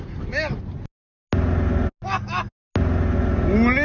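Car engine and road rumble heard from inside the cabin while driving, with a voice calling out over it. The sound breaks off into brief silences three times.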